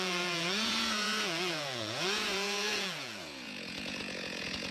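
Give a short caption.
Stihl MS 462 C chainsaw, a 72 cc two-stroke, cutting through a log.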